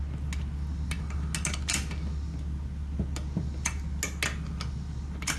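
Torque wrench ratcheting on the cylinder-head bolts: a dozen or so light, scattered clicks, singly and in quick pairs, over a faint steady hum.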